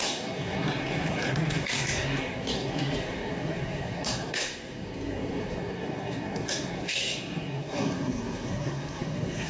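Cookware and utensils knocking and clinking while an omelette is prepared: about eight separate sharp knocks spread out over a low steady hum.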